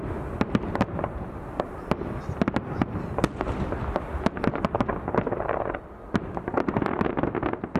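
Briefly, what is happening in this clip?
Firework shells bursting in a dense, continuous barrage of bangs and crackles, from aerial bursts and rapid-fire low shots together.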